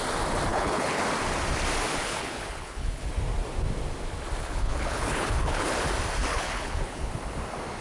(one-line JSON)
{"title": "Agiofaraggo Canyon Footpath, Festos, Greece - Waves on pebbles in Agiofarago", "date": "2017-08-16 22:49:00", "description": "The interaction of the water with the pebbles has been captured in this recording.", "latitude": "34.93", "longitude": "24.78", "altitude": "12", "timezone": "Europe/Athens"}